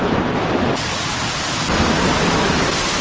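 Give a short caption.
Rushing water of the Borovniščica stream's waterfalls.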